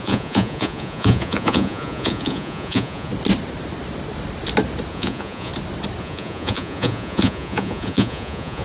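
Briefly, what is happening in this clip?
Irregular small metallic clicks and ticks of a steel hook pick working the pin stacks of a Lockwood 120N brass padlock under a tension wrench: single-pin picking, feeling which pins are springy, binding or overset.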